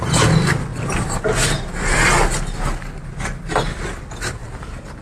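Light rubbing and handling noises with a few soft knocks, and one sharp click about three and a half seconds in.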